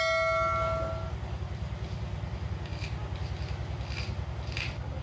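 A metallic clink that rings out for about a second, then a few faint clicks as a battery test lead is tapped against the terminal of a windshield washer pump motor. The motor stays silent because its coil is broken. A steady low hum runs underneath.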